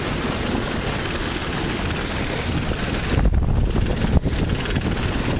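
Wind buffeting the microphone over the rush and splash of water along the hull of a Snipe sailing dinghy moving fast in a strong breeze. A steady, loud hiss.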